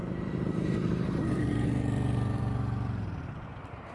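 A motorcycle passing by: its engine note grows louder over the first two seconds, then drops slightly in pitch and fades away.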